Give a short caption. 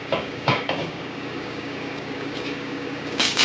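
Electric arc welding on a square-tube steel frame.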